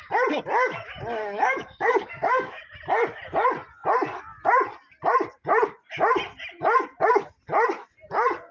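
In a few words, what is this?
dog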